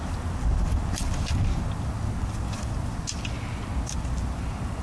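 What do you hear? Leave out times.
Practice jian (long sticks) clacking together in sparring.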